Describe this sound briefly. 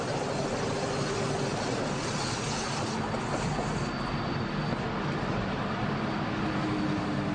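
Electric train running along the track: a steady rolling rumble of wheels on rails.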